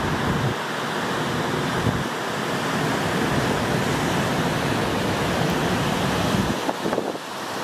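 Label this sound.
surf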